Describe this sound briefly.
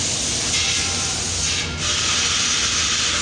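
Doosan CNC vertical mill running an automatic tool-length measurement cycle: a steady machine hum as the axes move the spindle probe to the tool setter.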